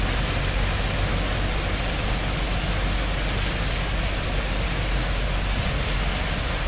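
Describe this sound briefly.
Cotton module truck's engine running steadily while the truck's moving floor unloads round cotton bales.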